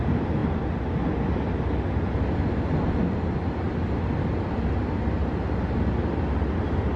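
JR Shikoku 2700 series diesel railcar standing at the platform with its diesel engines idling: a steady, even running noise, heavy in the low range.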